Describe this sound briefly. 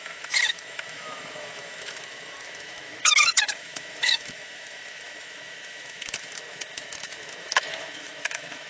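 Light switches being unscrewed and pulled from a wall electrical box: scattered small clicks, scrapes and squeaks of a screwdriver and metal switch parts.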